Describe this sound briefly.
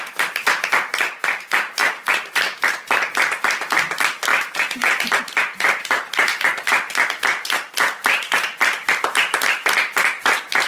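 A small group of about ten people, adults and children, applauding together: dense, steady hand clapping without a break.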